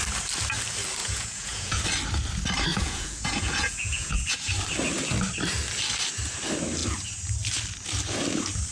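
A metal digging blade scraping and chopping into dry, stony soil in irregular scrapes and knocks, with loose dirt and grit rattling.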